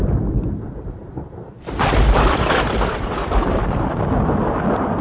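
A loud, deep rumble that starts suddenly, then swells about two seconds in into a louder crackling roar that keeps rolling, like a thunderclap or a blast.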